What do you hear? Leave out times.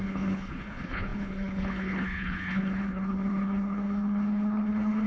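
A car engine held at high revs under hard acceleration on track. Its note climbs slowly through each gear and drops sharply at every upshift.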